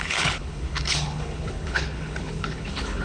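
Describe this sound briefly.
Hands handling small cardboard boxes and packaging: rustling, light taps and scrapes.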